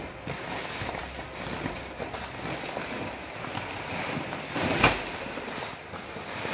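Plastic bag rustling and crinkling as it is pulled open and peeled off a sack, with a sharp, loud crackle about four and a half seconds in.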